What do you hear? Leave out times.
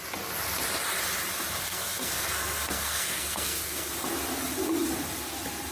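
Chopped vegetables sizzling in hot oil in a kadhai as they are sautéed, stirred and scraped around with a wooden spatula. The spatula knocks against the pan here and there.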